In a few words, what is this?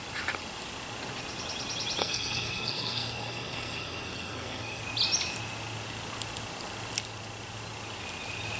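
plastic bag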